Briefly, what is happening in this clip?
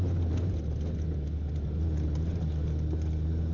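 Quaddragon off-road car's engine running under load on a rough track, heard from inside the car.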